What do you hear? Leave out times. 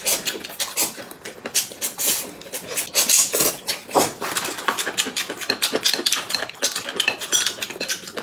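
Two people eating noodles: irregular slurps and mouth noises as noodles are sucked up and chewed, with chopsticks clicking against ceramic bowls and plates.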